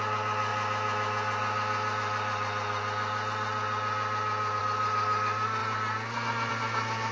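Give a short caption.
Simson two-stroke single-cylinder engine held at high revs in a burnout, the rear tyre spinning on the road and smoking.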